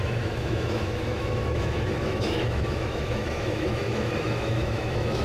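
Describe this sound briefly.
Electric commuter train running, heard from inside its front cab: steady wheel-and-rail noise with scattered clicks over rail joints.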